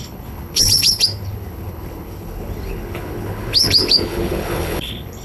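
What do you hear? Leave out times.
Siri-siri (cucak rawis) songbird call.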